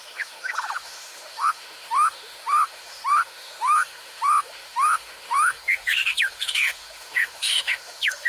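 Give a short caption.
Songbirds singing and calling over the steady rush of a shallow forest stream over rocks.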